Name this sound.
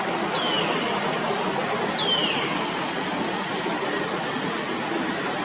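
outdoor ambience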